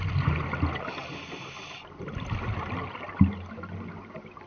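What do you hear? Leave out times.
Scuba diver's exhaled breath bubbling out of the regulator, heard underwater.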